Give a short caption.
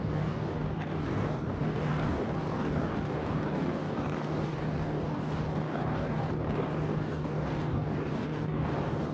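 Speedboat engine running at a steady speed, a constant low hum under the rush of wind on the microphone and water.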